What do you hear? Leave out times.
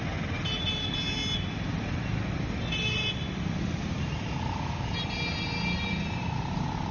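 Busy street traffic: the engines of cars, auto-rickshaws and motorcycles running.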